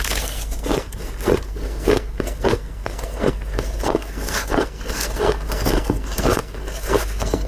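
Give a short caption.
Crushed ice being chewed: rapid, closely spaced crunching and crackling of ice between the teeth, with a steady low hum underneath.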